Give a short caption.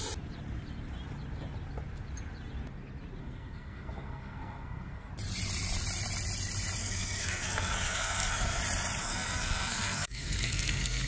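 Water running from a tap into a bowl of grain, with hands swishing and rubbing the grain as it is rinsed in the water.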